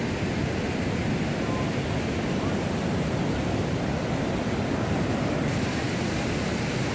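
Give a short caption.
Waterfall rushing: a loud, steady wash of water noise.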